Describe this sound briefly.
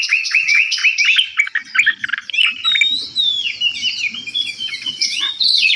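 Several songbirds singing together: a dense, unbroken run of rapid trills, chirps and whistles.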